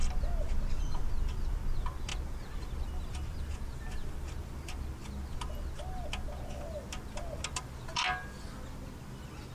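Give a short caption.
Light metallic clicks and taps in small scattered clusters as a Toyota Land Cruiser brake hose fitting is worked by hand to get its thread started.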